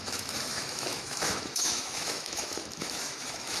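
Thin plastic carrier bag rustling and crinkling as a padded gun bag is pulled out of it, with a couple of sharper crackles about one and a half seconds in.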